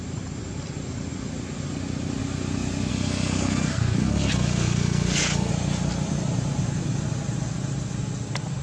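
Low engine hum of a passing motor vehicle, growing louder toward the middle and then fading away. A brief hiss about halfway through and a small click near the end.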